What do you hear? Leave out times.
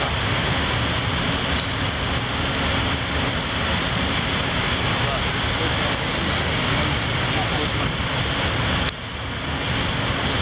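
Steady rumble of a station platform around an electric locomotive standing ready.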